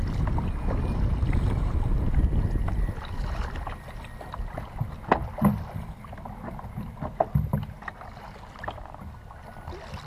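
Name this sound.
kayak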